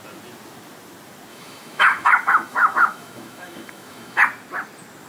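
An animal calling in short, sharp calls: a quick run of about six calls about two seconds in, two more a little later and one near the end.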